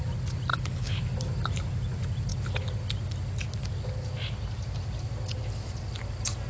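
Close-miked eating of grilled pork rib: scattered wet clicks of chewing and lip smacks, with a few short puffs of breath blowing on the hot meat. A steady low hum runs underneath.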